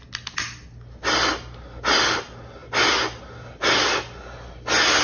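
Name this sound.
breathing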